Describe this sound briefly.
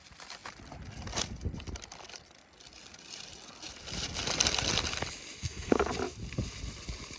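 Parchment paper and aluminium foil crinkling and rustling as a large marinated fish is wrapped by hand.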